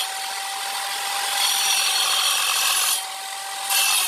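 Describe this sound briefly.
Angle grinder cutting through a wall tile: a steady motor whine with the gritty hiss of the disc in the tile.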